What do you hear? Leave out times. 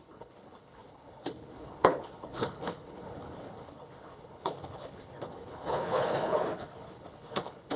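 Hard plastic washing-machine agitator being handled and set upright on a table: a few sharp knocks and clicks.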